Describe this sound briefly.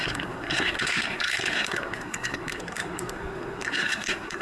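Plastic Robots in Disguise (2015) Optimus Prime action figure being transformed by hand from robot to truck mode: irregular clicks, snaps and light rattles as its plastic limbs and panels are folded and pushed into place.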